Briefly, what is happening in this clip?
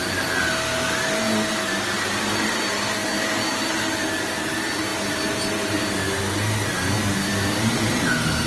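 Bagless upright vacuum cleaner running steadily as it is pushed back and forth over an area rug.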